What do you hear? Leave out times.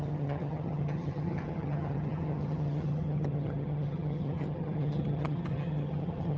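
Steady low rumble of a vehicle driving slowly along a city street, heard from inside it, with a few faint clicks.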